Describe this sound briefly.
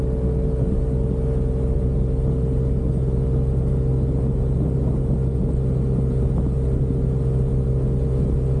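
Yamaha Aerox 155 scooter's single-cylinder four-stroke engine running at a steady cruise, with a low rumble of road and wind noise.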